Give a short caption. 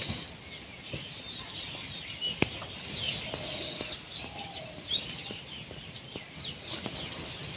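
Outdoor ambience.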